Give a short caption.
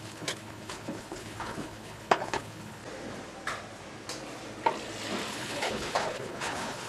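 Kitchen handling clicks.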